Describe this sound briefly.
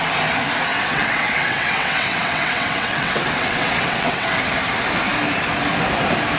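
LNER A4 steam locomotive 60009 Union of South Africa passing close with its train, a steady hiss of steam and the running noise of the locomotive and coaches.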